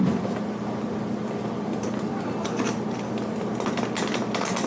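Light clicks and taps of hands and a small plastic feeding spoon working at a baby doll's mouth, with one louder knock right at the start and a cluster of clicks near the end.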